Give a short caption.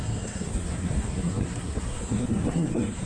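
Street traffic: motor scooters and cars running past in an urban street.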